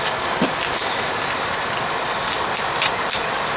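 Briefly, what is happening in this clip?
Light, irregular metal clicks and scrapes of a small hand tool prying at the gasket under a starter motor's rear end cover.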